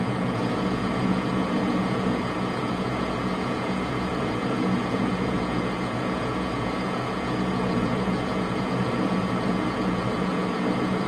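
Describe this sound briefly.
Metal lathe running steadily with a boring bar in the bore of a bullet mold, a machine hum with several steady tones.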